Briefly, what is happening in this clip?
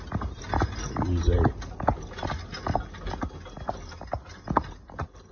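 A horse's hooves clip-clopping at a walk on pavement: a steady run of sharp hoofbeats.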